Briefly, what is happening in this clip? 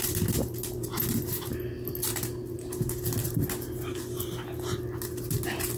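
Two small dogs play-fighting on a hard floor: claws clicking and skittering, scuffling and panting.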